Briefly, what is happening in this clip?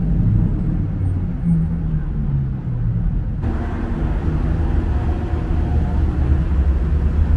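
Road traffic on a busy multi-lane city street: cars running and passing close by, a steady low rumble with engine tones.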